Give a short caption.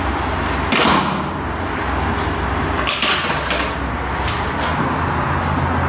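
Clear plastic dust sheeting swishing and crinkling as it is pushed aside.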